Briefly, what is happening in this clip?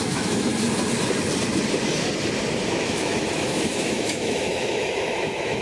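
GM G22CU diesel-electric locomotive, with its two-stroke EMD 12-cylinder engine, passing close while hauling a passenger train.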